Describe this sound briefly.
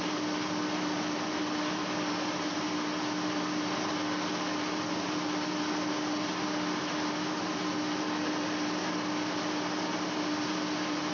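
Large lathe running steadily as it turns a big metal flange for facing: a constant machine hum with two steady low tones over an even hiss.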